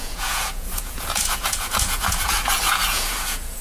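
Chef's knife sawing through a slab of raw pork belly crusted with a salt-and-spice rub on a cutting board: a run of rasping strokes with a few sharper knocks around the middle.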